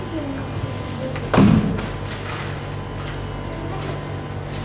Kiikla Shop, Kiikla Estonia
sounds captured inside the local shop. recorded during the field work excursion for the Estonian National Museum.